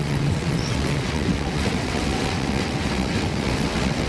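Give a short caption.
Passenger train running at a steady speed over a steel truss bridge, heard from inside the carriage as a loud, even rumble and rattle.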